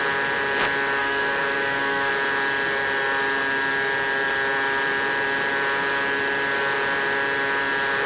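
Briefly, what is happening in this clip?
Easy Star model plane's electric motor and propeller running at steady throttle: a constant, even hum with a whine.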